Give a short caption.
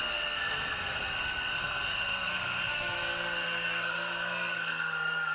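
Yamaha YXZ1000R side-by-side's three-cylinder engine running hard on the dunes, heard from on board.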